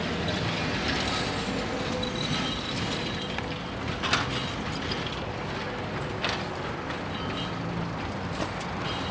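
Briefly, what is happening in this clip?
Trams and street traffic running by at a tram junction: a steady vehicle noise.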